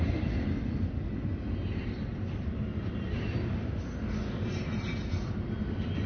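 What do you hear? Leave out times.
Double-stack container train's well cars rolling past at close range.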